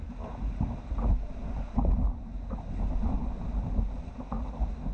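Rushing whitewater and paddle splashes around an inflatable raft as the crew paddles through rough water, with a heavy low rumble from water and wind buffeting the raft-mounted action camera's microphone. The noise gets much louder at the start and stays loud, broken by a handful of sharp splashes.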